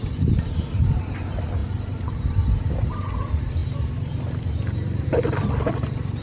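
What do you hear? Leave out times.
A man drinking water from a plastic bottle.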